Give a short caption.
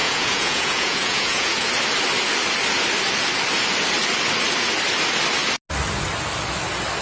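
Heavy rain falling hard: a steady, dense hiss.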